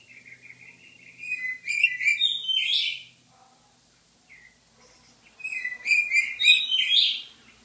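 Budgerigar warbling in two phrases, each building from soft chatter to a burst of loud, rapid chirps; the first fills the opening three seconds, the second comes about three-quarters of the way through.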